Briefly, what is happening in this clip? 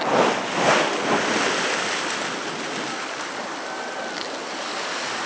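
Outdoor ambience.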